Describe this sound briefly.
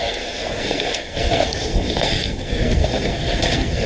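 Mountain bike rolling down a rocky, gravelly trail: tyres crunching over loose stones, with scattered knocks and rattles from the bike.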